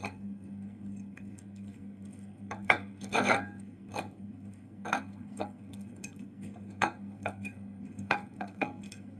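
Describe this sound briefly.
Irregular taps and clinks of a fish and fingers knocking against a glass plate as spices are rubbed into the fish by hand, over a faint steady low hum.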